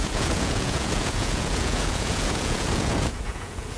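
Chalk scratching across a paper easel pad in drawing strokes, a dry, even hiss that swells briefly and stops a little after three seconds in.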